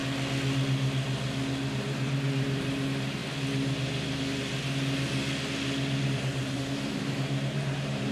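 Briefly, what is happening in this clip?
Zero-turn riding mower's engine running steadily while mowing, one even pitched engine note.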